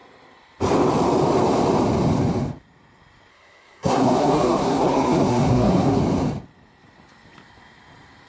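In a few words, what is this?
balloon burner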